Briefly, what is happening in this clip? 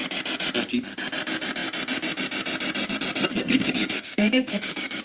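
P-SB7 Spirit Box sweeping the FM band through a loudspeaker.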